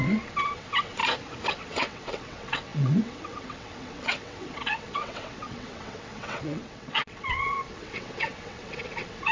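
Bengal cats chattering at birds: irregular sharp clicks mixed with short chirps, and a short low call about three seconds in.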